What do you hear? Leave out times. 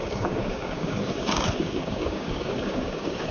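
Fast river current and a small spill of water rushing steadily.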